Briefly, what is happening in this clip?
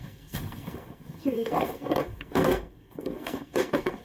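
Wax crayons rattling against each other and a plastic tub as a hand rummages through them for a crayon. A plastic pencil box is handled and opened, giving several sharp clicks and knocks.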